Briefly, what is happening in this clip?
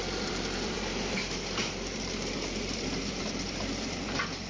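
Backhoe engine running steadily, with a few brief knocks mixed in.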